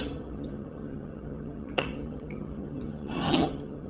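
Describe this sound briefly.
Close-up eating sounds.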